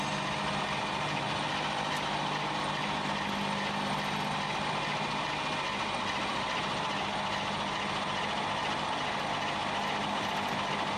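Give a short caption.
Electric blade grinder and cutter rotor running together as the cutter's blades are ground sharp, a steady mechanical whirr and hiss.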